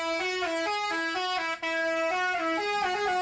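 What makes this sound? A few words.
bus horn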